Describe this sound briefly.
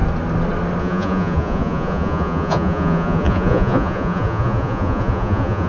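Car driving on the road, heard from inside the cabin: a steady engine and tyre rumble, with a few short sharp knocks.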